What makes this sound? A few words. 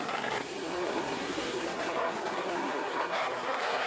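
wind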